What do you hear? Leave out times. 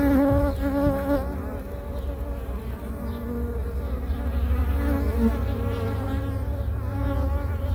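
Honeybee workers buzzing in a dense cluster on the hive top, a steady, wavering drone that swells and fades as bees shift and fly close.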